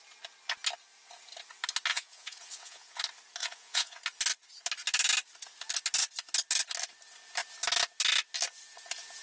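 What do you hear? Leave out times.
Vinyl flooring planks being handled and fitted on the floor: irregular sharp clicks, knocks, scraping and squeaks.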